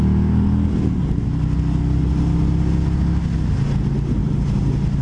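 Harley-Davidson Road King Special's Milwaukee-Eight 114 V-twin pulling hard under throttle at highway speed. The engine note climbs for about a second and a half, dips briefly, then runs on steadily.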